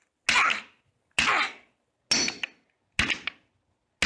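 Claw hammer striking thin wooden boards on a concrete floor: five sharp blows, about one a second.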